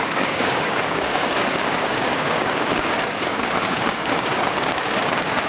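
Big fireworks display: many shells bursting at once in a dense, unbroken barrage of crackles and bangs. Near the end, people in the crowd start whooping and cheering.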